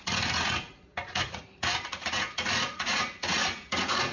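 Dry toast grated against a metal box grater: a run of scratchy scraping strokes, about six in four and a half seconds, with short gaps between them.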